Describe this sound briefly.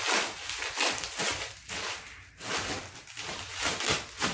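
Plastic packing wrap crinkling and crackling as it is pulled off a metal belt buckle, with several sharp, louder cracks along the way.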